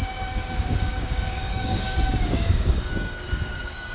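JR Central 311 series electric train running on the rails: heavy wheel rumble with a steady whine in several pitches that switches to a different set of tones about three seconds in.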